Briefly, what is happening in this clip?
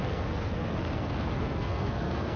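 Piper Pawnee towplane's piston engine and propeller running steadily at high power while towing a glider, a loud unbroken drone with wind noise over it.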